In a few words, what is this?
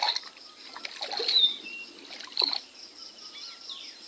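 water splashing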